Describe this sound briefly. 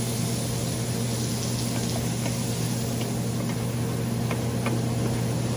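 Chopped onions and garlic sizzling in oil in a frying pan, stirred with a wooden spoon with small clicks.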